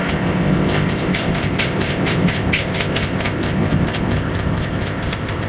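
A countertop air fryer oven's fan running with a steady hum, while a slotted metal spatula mashing patties flat on its metal tray makes quick, light clicks and taps several times a second.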